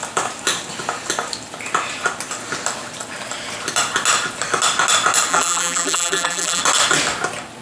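Metal spoon stirring hot sugar syrup for hard candy in a glass bowl, clicking and scraping against the glass. The taps come quicker and louder from about halfway through.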